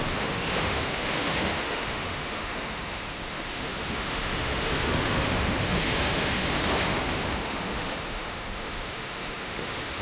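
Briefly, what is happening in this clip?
Small sea waves breaking and washing up on a beach.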